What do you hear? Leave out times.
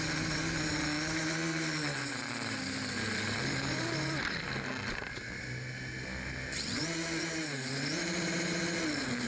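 Quadcopter's electric motors and propellers buzzing, heard from the onboard camera, the pitch rising and falling again and again with throttle changes; its propellers are not yet balanced.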